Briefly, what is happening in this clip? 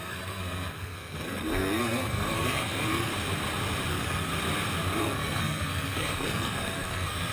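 Honda motocross bike's engine heard from onboard while riding a dirt track, its pitch rising and falling again and again as it revs up through the gears and backs off.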